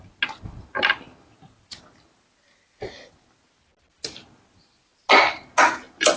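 Close-up eating sounds with the hands: scattered small wet mouth clicks and chewing smacks. Near the end come four short, louder smacking bursts about half a second apart.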